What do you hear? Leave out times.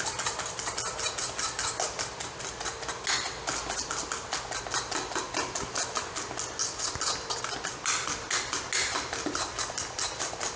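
A utensil stirring and beating banana-and-egg batter in a stainless steel bowl: a quick run of wet clicks and scrapes, with a few louder clinks of metal on the bowl's side.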